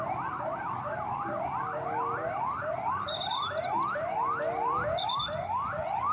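Police car siren yelping: quick rising sweeps about twice a second. A second siren overlaps it for the first couple of seconds.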